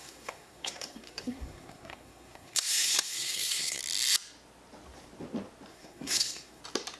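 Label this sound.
camera shutter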